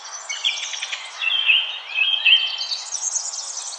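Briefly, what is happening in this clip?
Songbirds singing and chirping, a near-continuous mix of high chirps and rapid trills from several birds, over a steady background hiss.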